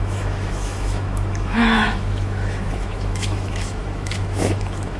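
Close-up eating sounds of a mouthful of thick spicy instant noodles: wet chewing with many short mouth clicks and smacks, and a brief vocal sound about two seconds in. A steady low hum runs underneath.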